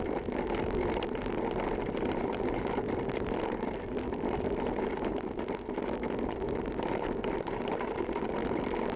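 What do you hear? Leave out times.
Mountain bike riding over a dirt woodland trail, heard through a handlebar-mounted camera: continuous knobby-tyre rumble with frame and cable rattle and wind noise, full of small knocks from the rough ground.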